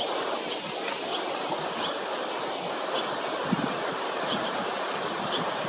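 Barn swallow fledgling giving short, high, faint chirps, irregularly about once a second, over a soft background hiss.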